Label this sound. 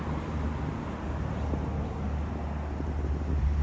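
traffic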